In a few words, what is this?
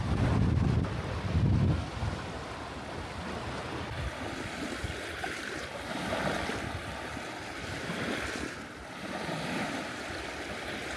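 waves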